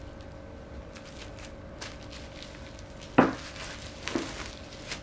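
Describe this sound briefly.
Plastic cling film crinkling and crackling as it is wrapped around a block of scone dough.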